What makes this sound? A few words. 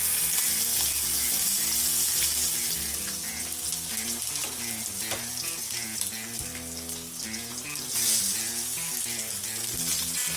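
frying meat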